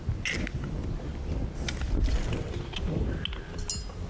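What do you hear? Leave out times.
Scattered light clicks and taps of an egg being cracked and emptied by hand into a plastic bowl.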